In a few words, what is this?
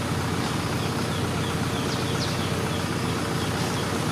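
ambient noise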